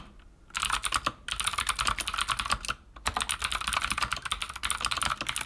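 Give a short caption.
Fast typing on a Keychron K14 mechanical keyboard with clicky Keychron Mechanical Blue switches.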